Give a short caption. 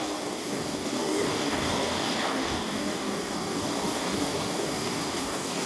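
Jet engines running on an aircraft carrier's flight deck: a loud, steady roar with a thin high whine over it.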